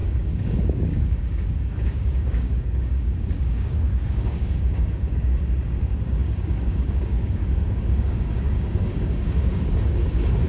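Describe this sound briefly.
Covered hopper cars of a freight train rolling past.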